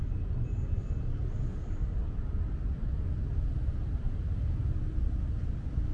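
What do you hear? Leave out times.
City street ambience on a busy road.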